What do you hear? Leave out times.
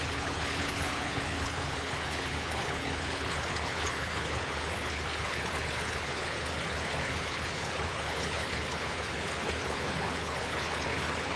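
A bulldozer's diesel engine running steadily under a continuous dense mechanical rattle, with a strong low engine hum beneath.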